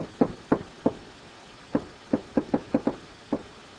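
Stylus tip tapping on a tablet screen while handwriting, about a dozen short, faint clicks at an irregular pace, a quick cluster of them in the second half.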